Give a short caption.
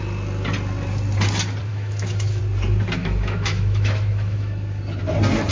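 JCB 3DX backhoe loader's diesel engine running steadily in the background.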